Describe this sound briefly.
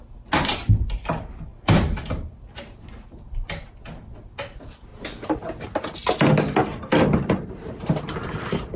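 Irregular clicks and taps of a small screwdriver and fingers working at the aluminium frame and wire connectors of an Apple Cinema Display.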